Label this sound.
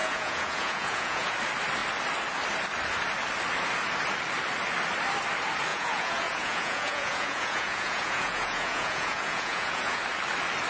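audience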